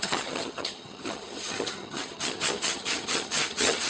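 Cardboard scraping on cardboard as a long outer shipping box is worked off an inner box. It starts as scattered rustles, then becomes a run of short scrapes at about four a second.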